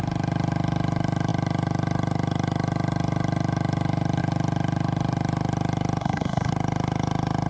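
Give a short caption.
Royal Enfield Classic single-cylinder motorcycle engine running steadily at a constant cruising speed, heard from the bike.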